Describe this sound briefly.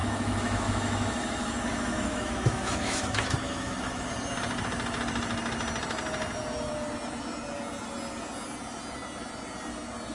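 Schulthess Spirit 6155 washing machine spinning empty at 1000 rpm: a steady motor hum with high whining tones.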